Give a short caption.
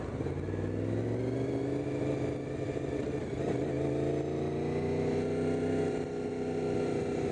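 Motorcycle engine pulling away and accelerating, with its pitch rising through the revs.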